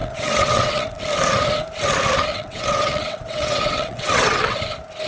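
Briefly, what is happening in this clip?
Belt-driven wood lathe running with a steady hum while a hand-held turning tool cuts into a spinning wooden blank, throwing shavings.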